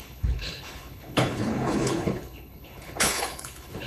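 Small handling sounds while tasting: a soft low thump about half a second in, a rustling scrape lasting about a second, and a brief click near the end.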